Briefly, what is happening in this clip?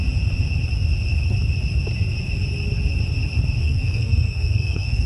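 Steady insect drone, high and unbroken, over a low rumble, with a few faint scattered clicks.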